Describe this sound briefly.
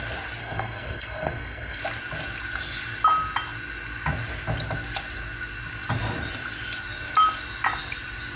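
Custard-powder mixture poured and dripping into warm milk in a non-stick saucepan while a wooden spoon stirs it.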